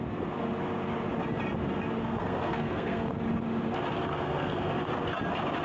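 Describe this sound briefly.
Excavator engine and hydraulics running steadily while a fixed concrete pulveriser's jaws crush reinforced concrete, with irregular cracking and crunching of breaking concrete throughout.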